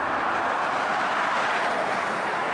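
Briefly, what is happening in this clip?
Road traffic on a busy street: a steady rush of passing vehicles that swells and fades several times as cars go by.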